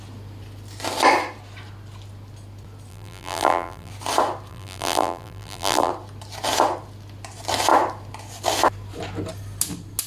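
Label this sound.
knife chopping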